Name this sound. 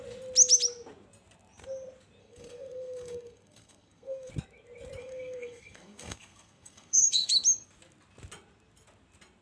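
tit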